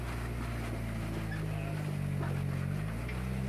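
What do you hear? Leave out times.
Engine of a lifted Suzuki Samurai rock crawler labouring at low speed over boulders, the revs rising and falling in bursts.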